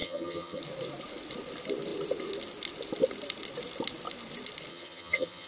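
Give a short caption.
Scuba diver breathing underwater through a regulator.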